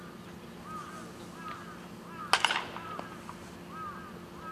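A wooden baseball bat strikes a ball once, about two and a half seconds in: a single sharp crack. Short arched bird calls, about one a second, and a steady low hum continue underneath.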